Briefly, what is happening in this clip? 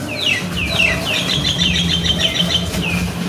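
A bird singing faintly: two phrases of quick, repeated downward-sliding chirps.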